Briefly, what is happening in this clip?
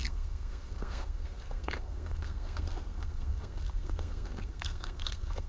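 Close-up biting and chewing of a large soft sponge cake with a browned top crust: a run of small moist clicks and crackles.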